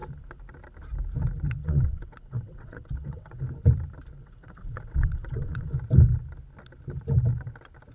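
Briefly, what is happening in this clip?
Irregular low thumps and knocks around a small open boat: choppy water slapping the hull while a landing net and gear are handled on board, with scattered sharp ticks.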